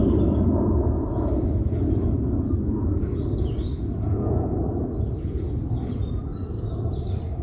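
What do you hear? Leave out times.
Outdoor ambience: small birds chirping now and then over a steady low rumble.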